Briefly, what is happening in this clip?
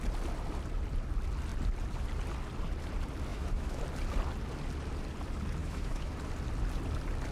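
Strong wind buffeting the microphone: a steady, rumbling rush that swells in a couple of gusts.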